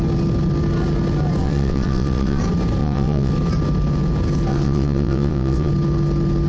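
Airbus A319 cabin noise on the landing rollout: its CFM56 engines running at low power, giving a steady hum over a low rumble from the runway as the airliner slows.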